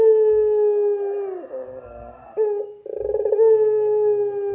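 White Barbary dove (puter pelung, bred for its long drawn-out coo) cooing. There are two long coos, each opening with a short rolling note, then held at one steady, slightly falling pitch for more than a second before dropping away.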